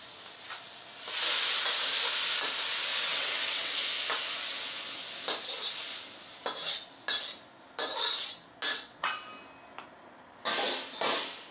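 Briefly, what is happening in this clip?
Vegetables sizzling hard in a steel wok over a propane burner while a metal spatula stirs them.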